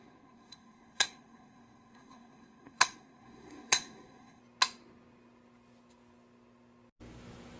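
Panel-mount single-pole, single-throw toggle switch being flipped on and off: four sharp clicks, with near silence between them.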